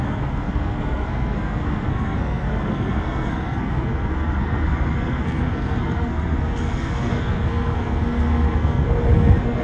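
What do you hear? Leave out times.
Steady vehicle and road-traffic noise with a low rumble that swells and eases, and no single distinct event standing out.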